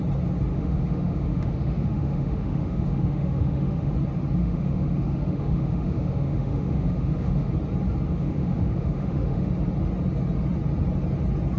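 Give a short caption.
Airbus A319-132 taxiing, heard from inside the cabin: its IAE V2500 turbofan engines at taxi idle give a steady low hum and rumble with a constant drone.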